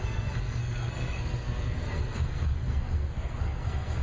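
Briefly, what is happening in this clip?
Double-stack intermodal well cars loaded with containers and trailers rolling past, a steady rumble and clatter of steel wheels on the rails.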